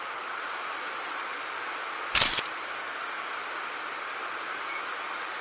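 A smartphone camera shutter clicks once, loud and sharp, about two seconds in, over a steady rushing background noise.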